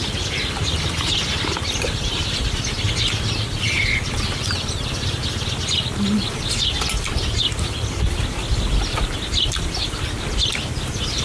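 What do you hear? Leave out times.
Small birds chirping and ticking now and then over a faint, steady outdoor background noise.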